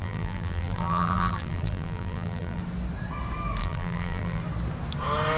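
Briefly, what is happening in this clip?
Domestic fowl calling in the background.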